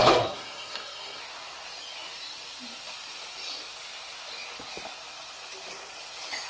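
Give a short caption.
Potato sticks sizzling in hot oil with a steady hiss. A stainless-steel slotted spoon scrapes and clatters against the frying pan as the fries are scooped out.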